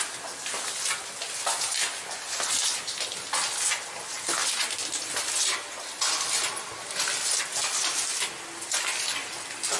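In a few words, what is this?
footsteps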